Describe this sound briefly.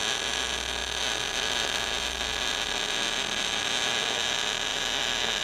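MIG welding arc laying a continuous pull weld on a quarter-inch mild steel T-joint: a steady, even hiss with no breaks.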